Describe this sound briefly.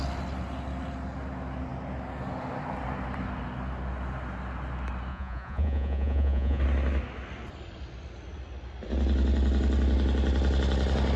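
Diesel dump trucks passing on a road.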